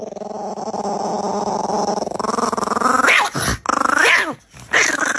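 Chihuahua puppy growling steadily, breaking into three short high yips in the second half.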